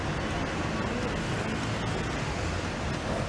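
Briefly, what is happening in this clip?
Street traffic with a column of police motorcycles riding toward and past, their engines running under a steady rush of road noise.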